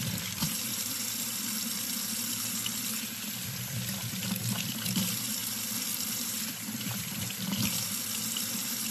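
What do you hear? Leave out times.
Kitchen sink faucet running steadily, its stream falling on a shampooed head of hair and into the sink as hands rinse out the lather.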